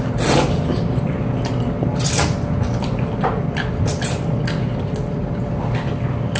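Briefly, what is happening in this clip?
Close-up eating sounds.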